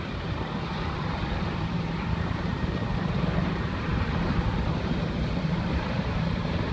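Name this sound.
helicopter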